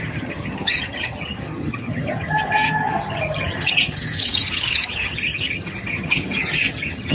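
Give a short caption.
Small caged parrots chirping and calling in irregular bursts of short, sharp, high chirps and screeches, with a few lower curved calls now and then.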